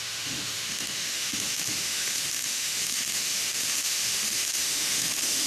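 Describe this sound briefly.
N-gauge model train running on track, a ten-car Tokyu 5000 series.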